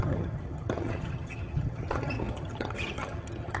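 Tennis ball struck by racket strings during a doubles rally on a hard court: a few sharp, separate pops about a second apart, the loudest about two seconds in.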